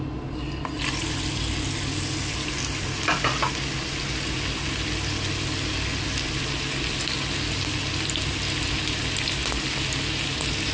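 Cabbage fritter (okoy) batter hitting hot cooking oil in a pan: sizzling starts suddenly about half a second in and runs on steadily as the fritter fries, with scattered pops and crackles.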